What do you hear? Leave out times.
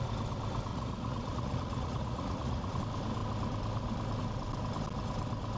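Cessna 182's piston engine and propeller running at a steady low power while the plane taxis, heard from inside the cabin as a constant drone with a thin steady whine above it.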